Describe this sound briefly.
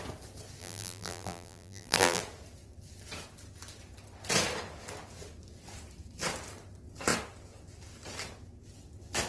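Plastic wrapping around a bundle of swords being cut open with a razor knife and pulled apart: irregular crinkling rustles and scrapes, with a few sharp clicks.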